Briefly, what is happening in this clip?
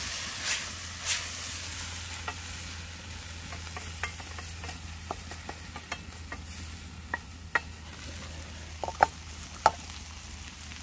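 Food sizzling in a frying pan over a campfire.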